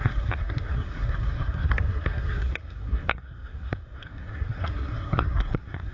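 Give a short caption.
Wind buffeting the microphone on the bow of a motorboat under way, a heavy rumble that rises and falls, with water rushing and splashing off the hull.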